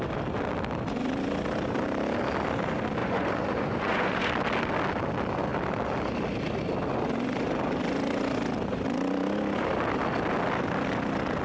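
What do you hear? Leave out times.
Dirt bike engine running under load while riding, its pitch repeatedly rising and falling as the throttle is worked and gears change, over a steady rush of noise.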